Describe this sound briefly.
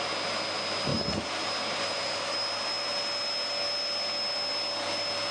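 Hoover Telios Amigo 1800 W bagless canister vacuum cleaner running steadily, with a high motor whine over the rush of air, its hose end sucking at a socked foot.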